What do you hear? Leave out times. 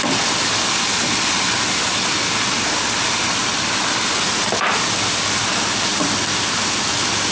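Onion slices and mushrooms sizzling steadily on a Blackstone E-Series electric griddle at 365°F. Several short clicks and taps of a spatula and tongs on the griddle plate come as the onions are flipped, the loudest late on.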